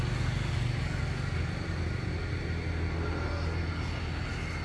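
A motor running steadily nearby, a low even hum, with a faint steady high whine above it.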